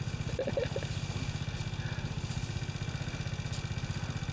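A small engine idling steadily with a fast, even beat.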